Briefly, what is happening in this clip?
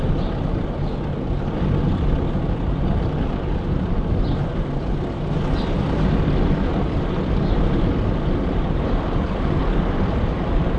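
City road traffic heard while riding a bicycle: a steady noisy rumble with a heavy low end.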